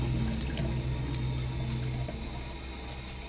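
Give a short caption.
Water running from a faucet into a utility sink, with a low steady hum underneath.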